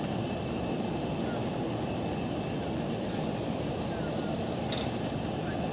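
Dawn countryside ambience: a high, thin, steady trill that breaks off twice, with scattered faint bird chirps over a low, even rumble.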